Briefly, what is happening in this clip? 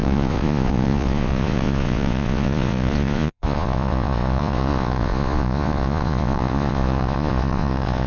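Steady road noise inside a moving car: the engine and tyres running on asphalt.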